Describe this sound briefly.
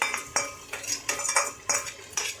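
Metal spatula clinking and scraping against the inside of an aluminium pressure cooker while onions, tomatoes and masala paste are stirred.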